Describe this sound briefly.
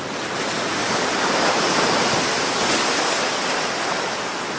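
Ocean surf.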